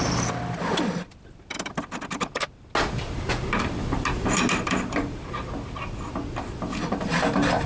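CNC router spindle running steadily with an end mill in aluminum, then cutting off about a second in. After that come small metallic clicks and scratchy rubbing as aluminum chips are brushed and picked off the aluminum plate.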